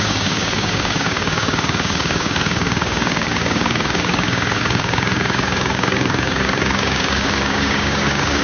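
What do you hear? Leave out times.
MBB/Kawasaki BK 117 twin-turbine helicopter running on the ground with its rotors turning: a steady high turbine whine over the rotor noise.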